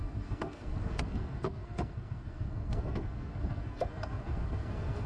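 Boat engine running with a steady low rumble, with scattered sharp clicks and knocks on deck and a short rising squeak about three and a half seconds in.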